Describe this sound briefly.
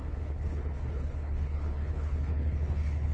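Alexander Dennis Enviro400 MMC double-deck bus cruising at speed, heard from inside the passenger deck: a steady low drone of diesel engine and road noise.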